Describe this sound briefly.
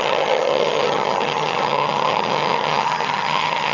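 Eurofighter Typhoon FGR4's twin Eurojet EJ200 turbofans running steadily at taxi power as the jet rolls along the runway. The sound is a loud, even jet rush with a thin high-pitched whine held on top.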